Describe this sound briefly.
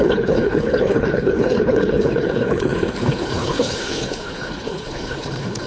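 Scuba diving heard underwater through the camera housing: exhaled bubbles gurgling and rushing past in swelling bursts.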